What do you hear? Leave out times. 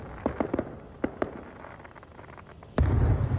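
Fireworks going off.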